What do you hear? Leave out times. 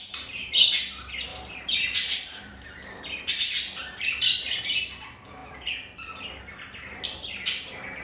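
Budgerigars chirping and chattering.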